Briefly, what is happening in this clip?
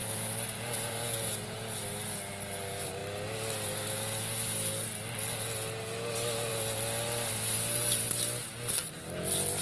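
Backpack brush cutter's small petrol engine running at high speed while its sharp metal blade cuts tough grass. The engine note wavers up and down as the blade bites.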